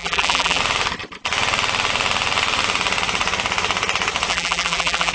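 3D-printed single-cylinder compressed-air engine with a copper-pipe exhaust running fast: a rapid, even stream of sharp exhaust pops that sounds like a motorcycle. It runs with its valve timing thrown off. The pops cut out briefly about half a second in, then run on steadily.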